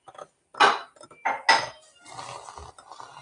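Handheld battery milk frother whirring as it froths soy milk in a glass measuring cup, with two loud clinks of the wand in the glass about a half and one and a half seconds in.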